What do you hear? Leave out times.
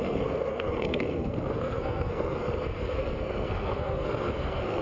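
Longboard's urethane wheels (Plasma B+ 78a) rolling fast downhill on rough asphalt: a loud, steady rumble with no letup.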